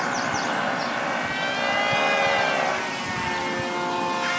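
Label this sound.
RC plane motor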